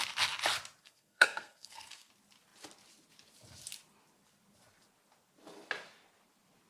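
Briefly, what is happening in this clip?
Crisp head lettuce torn apart by hand, with crunching and crackling of the leaves, broken by sharp knocks on a wooden cutting board.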